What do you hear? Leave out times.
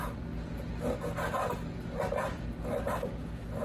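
Chef's knife slicing through dry shredded kadayif (kataifi) dough onto a bamboo cutting board.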